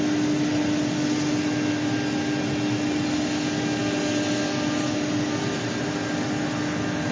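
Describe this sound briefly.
CNC router spindle spinning a cutter that carves lettering into a wooden board: a steady tone over the continuous rasping hiss of the bit cutting wood.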